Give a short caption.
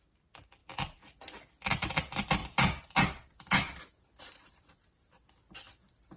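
A styrofoam cone is worked down onto a wooden dowel through faux fur.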